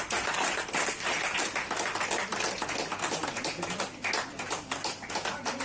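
Applause: many people clapping, a dense, continuous patter of hand claps.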